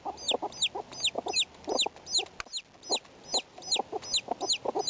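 Baby chicks peeping, a steady string of high notes that each fall in pitch, about three a second, over the low, short clucks of adult hens.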